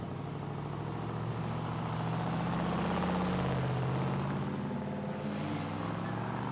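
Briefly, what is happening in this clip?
Sports and classic cars accelerating past one after another, their engines rising in pitch as they pull away.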